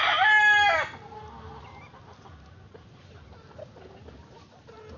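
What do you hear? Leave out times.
Roosters crowing.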